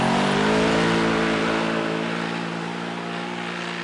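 Polaris side-by-side's engine running under steady load, its pitch dipping briefly at the start and then holding even, growing gradually fainter as the machine moves away.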